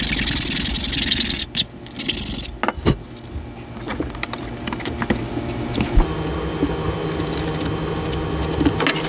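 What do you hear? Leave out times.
Thin plywood parts of a small wooden case being handled and fitted together on a workbench: light taps, clicks and scrapes of wood on wood and on the bench.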